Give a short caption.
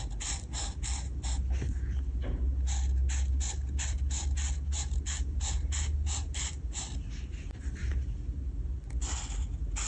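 Alcohol marker tip stroking back and forth on colouring-book paper.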